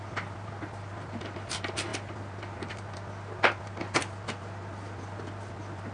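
Scattered sharp metal clicks and clinks from a ratchet wrench and socket on lag screws, the loudest two a little past halfway, over a steady low hum.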